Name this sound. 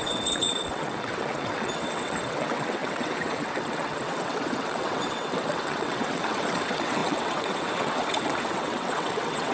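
stream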